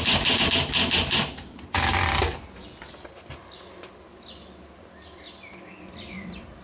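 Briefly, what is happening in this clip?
Olympia SM2 manual portable typewriter being typed on: runs of rapid key strikes and typebar clacks, broken by short pauses.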